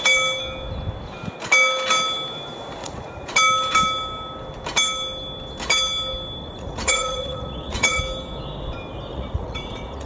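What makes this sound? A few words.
crossing bell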